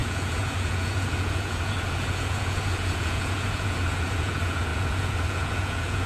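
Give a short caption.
Diesel locomotive engine idling with a steady low drone.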